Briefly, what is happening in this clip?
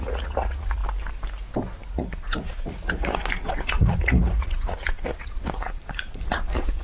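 Close-miked eating of spicy beef knee bone with tendon and cartilage: biting, wet chewing and mouth smacking in a quick, dense run of clicks and squelches, sped up to double speed.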